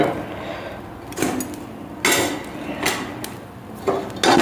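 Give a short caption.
Steel kitchen tongs clinking and scraping against a metal pressure cooker as sweet potatoes are set one by one onto a bed of hot salt.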